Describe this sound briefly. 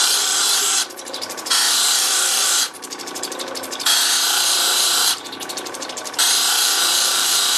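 An opal held in the fingers and pressed against a spinning fine polishing wheel of a lapidary cabbing machine, in repeated strokes.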